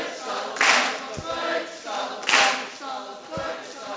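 A large crowd singing a chant together. A loud noisy burst breaks in about every one and a half seconds, twice in all.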